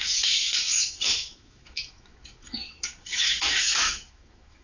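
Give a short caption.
Aluminium tripod legs being worked by hand.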